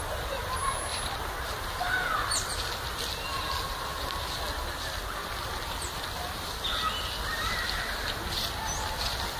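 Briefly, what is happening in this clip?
Waterfowl calling now and then with short honks and quacks, over a steady low background noise.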